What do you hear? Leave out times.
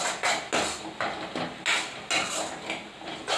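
Steel ladle knocking and scraping against a steel kadai while onion paste mixed with turmeric is stirred.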